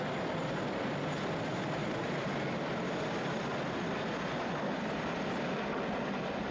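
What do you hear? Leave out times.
Military aircraft flying over in formation: the steady, loud engine noise of a tanker jet, F-16 fighters and a C-130 Hercules turboprop, with no break in the sound.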